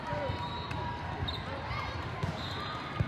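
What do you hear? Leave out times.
Indoor volleyball rally on a sport court in a large hall: shoes squeaking in short chirps, a few sharp ball hits, and a steady background of players' and spectators' voices.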